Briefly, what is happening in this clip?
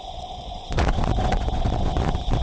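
Tropical-storm wind and heavy rain buffeting an outdoor camera's microphone as a loud, steady roar.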